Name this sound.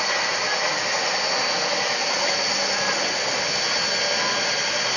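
steam locomotive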